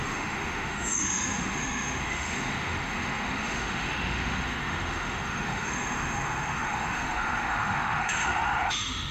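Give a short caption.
Inverter-driven Otis passenger lift travelling down, with a steady low hum.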